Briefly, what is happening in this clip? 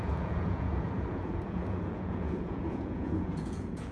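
M-24 museum tram running along the street, heard from inside the car: a steady, loud low rumble of wheels and running gear on the rails, with an occasional sharp click or knock.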